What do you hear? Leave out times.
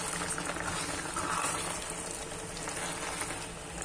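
Wooden spoon stirring rice, sausage and peppers through a pot of jambalaya: faint, irregular scraping and rustling over a gentle sizzle from the pot.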